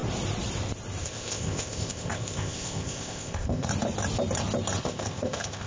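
Flat metal spatula stirring chopped onions and tomatoes frying in a hot iron kadai, sizzling over a steady low rumble. From about three seconds in, a quick run of sharp metal clanks and scrapes as the spatula strikes the pan.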